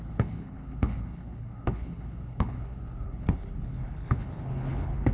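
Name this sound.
thumps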